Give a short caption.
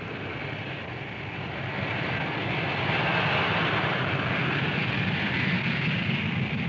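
Jet aircraft flying past.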